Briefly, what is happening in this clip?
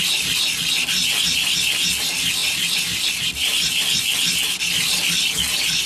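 A brass 9 mm shell casing scraped by hand on sandpaper: a few short scrapes.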